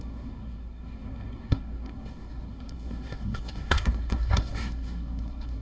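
Small scissors snipping through a sticker sheet: scattered short clicks, with a quicker run of snips about three and a half to four and a half seconds in. A steady low hum runs underneath.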